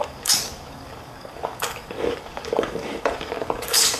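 Drinking through a straw: several short, irregular sips and swallows, with a sharp one about half a second in and another near the end.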